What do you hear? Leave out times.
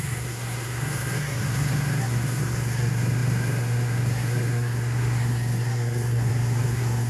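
Ford 428 Cobra Jet big-block V8 running steadily above idle on an engine run stand during its break-in run, exhausting through headers and short mufflers.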